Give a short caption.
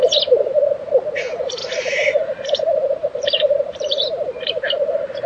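Black grouse lek: male black grouse keep up a continuous low, bubbling rolling call.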